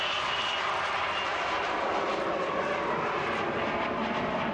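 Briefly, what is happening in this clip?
Bombardier Global Express-family business jet's two rear-mounted turbofans at takeoff power as it lifts off and climbs away.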